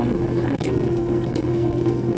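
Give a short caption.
Cabin noise of a Boeing 787-8 airliner rolling on the ground: the GEnx engines and airframe give a steady hum with a constant tone over a low rumble.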